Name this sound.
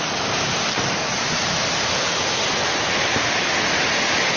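ambient noise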